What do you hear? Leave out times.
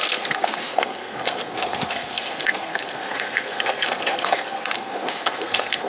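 Pug eating dry kibble from a plastic maze slow-feeder bowl: irregular crunching and sharp clicks as it picks pieces out of the ridges.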